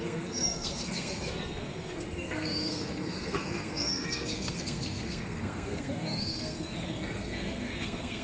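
Small birds chirping: short high-pitched calls repeated a handful of times, with a couple of quick trills, over steady outdoor background noise.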